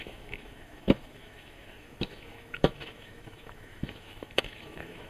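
Fingers mixing rice and prawn curry on a metal plate, with about six sharp clicks as the fingers strike the plate.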